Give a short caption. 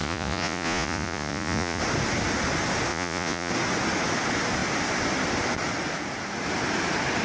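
Bucias waterfall rushing.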